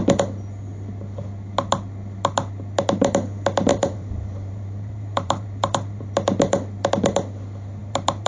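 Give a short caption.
Buttons on an iCarsoft LR V1.0 handheld diagnostic scan tool being pressed, clicking in quick clusters of several presses with short pauses between, as the menus are stepped through.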